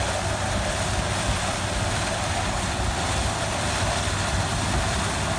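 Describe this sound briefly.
Broussard 223 wholestalk sugarcane harvester's diesel engine running steadily under load as it cuts through standing cane, with a steady low engine hum and a rushing mechanical noise, growing gradually louder as it comes closer.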